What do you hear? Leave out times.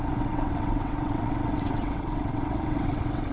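Adventure motorcycle engine running steadily while riding a gravel road, with tyres rattling over the loose surface.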